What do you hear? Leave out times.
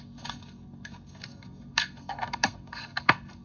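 Plastic food containers handled and their snap-lock lids closed: a string of irregular light clicks and short plastic rustles.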